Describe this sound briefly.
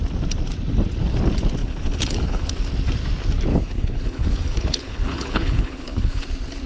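Mountain bike ridden fast along a dirt trail, recorded on the rider's camera: wind buffeting the microphone over the tyres' rolling noise, with frequent clicks, knocks and rattles from the bike over bumps.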